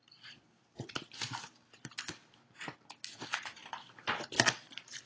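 Pages of a large picture book rustling and crackling as the page is turned and the book handled: a quick run of crinkly paper clicks.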